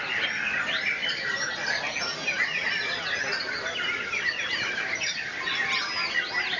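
White-rumped shamas singing, several caged birds at once: a dense, continuous tangle of loud whistles, trills and rapid chattering glides.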